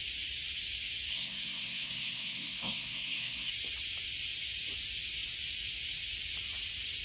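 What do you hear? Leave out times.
Steady summer chorus of cicadas.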